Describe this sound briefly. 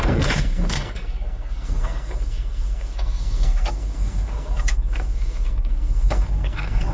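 Branches and thorns scraping and screeching along a Land Rover Discovery's paintwork with repeated knocks and scratches, over the low rumble of the vehicle crawling along in low gear, heard from inside the cabin.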